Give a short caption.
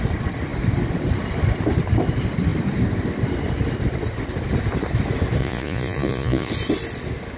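Bogie box wagons of a stone train rolling past.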